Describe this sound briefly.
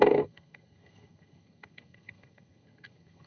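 Paintbrush brushing and tapping faintly on canvas.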